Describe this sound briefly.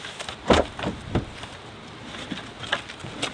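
A nylon puffy jacket rustling and being zipped as it is put on, with scattered handling clicks.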